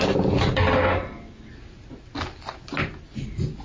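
Handling noise as objects are moved and set down: a rustle lasting about a second, then a few faint, separate taps and clicks.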